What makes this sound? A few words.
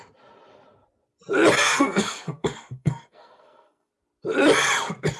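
cough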